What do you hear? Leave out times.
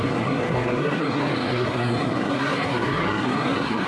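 B-17 Flying Fortress bomber's four radial piston engines droning steadily as it passes overhead.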